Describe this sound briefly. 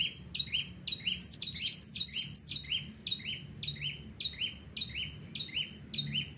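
Female black-winged flycatcher-shrike (jingjing batu) calling.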